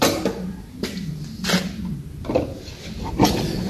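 Steel multipoint lock being handled and slid into its mortice in a timber door edge, giving a few short knocks and scrapes of metal on wood.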